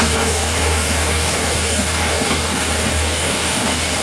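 Diesel engine of a piece of heavy equipment running steadily at idle, heard from inside its cab, with a steady rushing hiss of floodwater behind it.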